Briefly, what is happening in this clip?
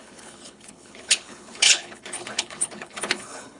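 Hand socket ratchet clicking and metal tools clinking while the cooling fan assembly's 10 mm bolts are loosened.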